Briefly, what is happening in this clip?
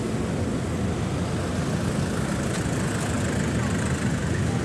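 Steady street traffic noise from passing cars.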